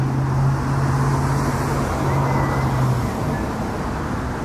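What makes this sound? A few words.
vehicle engine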